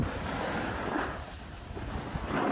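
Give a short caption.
Wind buffeting the microphone of a camera carried down a snowboard run, mixed with the rush of a board sliding and scraping over snow.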